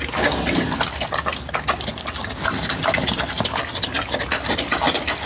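Pig eating slop from a feed bowl, chewing and smacking: a quick, irregular run of wet clicks.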